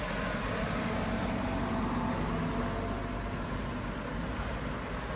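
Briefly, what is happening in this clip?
Engines of vintage WW2 military vehicles passing in a convoy.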